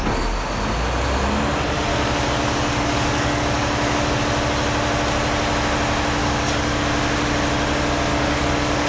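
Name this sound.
garbage truck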